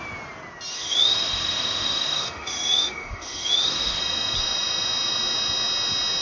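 Washing machine motor rewired as a 36-pole e-bike motor, spinning up on a 72-volt e-bike controller under throttle: a high-pitched electric whine that rises as the speed builds. It dips and climbs again twice about two and a half seconds in, then holds steady at speed.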